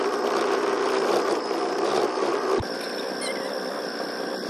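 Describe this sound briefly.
Small boat motor running with a steady, fly-like buzz.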